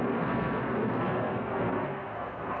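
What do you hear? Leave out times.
Sukhoi Su-27's twin Saturn AL-31F turbofans running at high power as the jet flies a display manoeuvre.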